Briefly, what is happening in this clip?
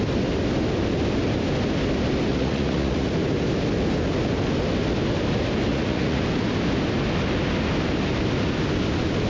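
Steady, loud rush of airflow over a camera mounted on the outside of a light aircraft in flight, blended with the drone of the aircraft's engine and propeller.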